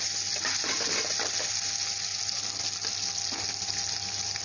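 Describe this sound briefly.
Turmeric-coated hard-boiled eggs sizzling as they shallow-fry in oil in an aluminium frying pan, with a steady low hum underneath. A few bursts of clattering come as the pan is shaken and the eggs roll against it.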